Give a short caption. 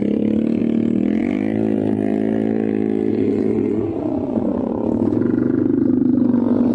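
Honda EX5 underbone motorcycle's single-cylinder four-stroke engine running close by, revving up and down with stretches held at a steady speed.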